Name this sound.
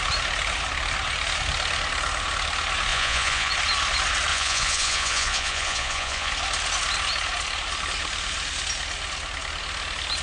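tractor engine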